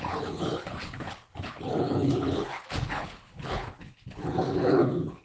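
Great Dane growling and grumbling in about four rough bouts with short breaks, its protest at being told to get off the couch.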